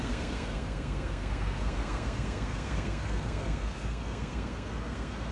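Steady city street traffic noise: passing road vehicles heard as a continuous low hum.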